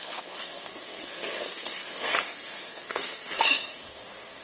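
Steady high-pitched insect chirring, with a few short knocks or rustles over it; the loudest knock comes a little over three seconds in.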